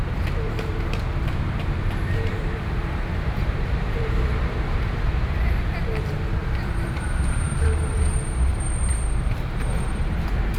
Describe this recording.
Sitting in the park, In children's play area, Environmental sounds, Motorcycle sound, Traffic Sound, Binaural recordings, Zoom H4n+ Soundman OKM II